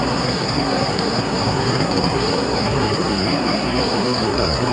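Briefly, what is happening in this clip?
Steady chorus of insects: a fast, even pulsing high trill with a thinner, higher whine above it, over a low, even background rumble.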